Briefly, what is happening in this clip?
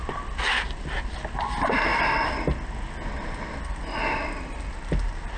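A man breathing and sniffing in three soft, hissy breaths.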